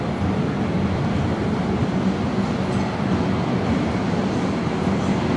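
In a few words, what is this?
tram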